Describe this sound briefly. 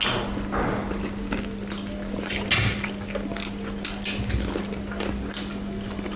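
Metal forks and spoons clinking and scraping on plates, in irregular clinks with a few louder knocks. A steady low hum runs underneath.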